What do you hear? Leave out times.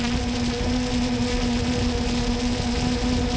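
Multirotor drone's propellers buzzing at a steady, unchanging pitch, heard from the drone's own camera, over a low rushing of wind on the microphone.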